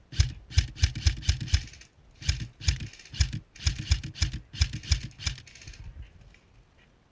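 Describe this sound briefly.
Airsoft electric rifle (AEG) firing full-auto bursts.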